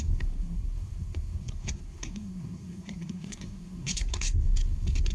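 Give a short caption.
Close-up handling of a duplex outlet, its copper wires and a hand tool: scattered small clicks and light metallic jingling, irregular throughout, over a low rumble of handling noise as the looped wire is fitted to the outlet's terminal screw.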